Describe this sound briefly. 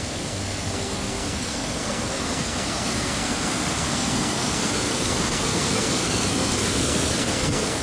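Steady rush of falling water from an artificial rockwork waterfall.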